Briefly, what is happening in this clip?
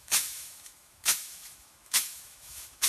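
Machete blade chopping through tall grass stems.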